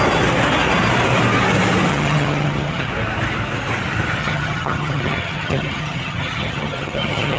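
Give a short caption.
Street commotion.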